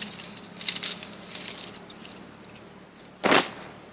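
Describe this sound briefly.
Irregular rustling and clicking, as of something being handled, with a few sharp knocks.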